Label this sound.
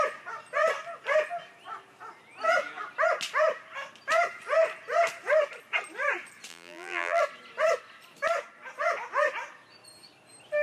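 dog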